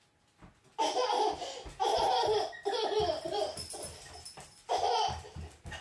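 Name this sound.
toddler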